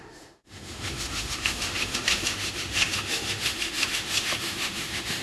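Old farmyard manure and soil being sifted through a round metal sieve over a metal basin: a rhythmic rasping of grit scraping over the mesh as the sieve is shaken back and forth, about four strokes a second. It starts about half a second in.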